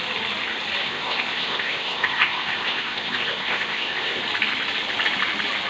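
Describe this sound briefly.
Water gushing steadily from a pipe into a catfish pond and splashing onto the surface, the pond being topped up with fresh water.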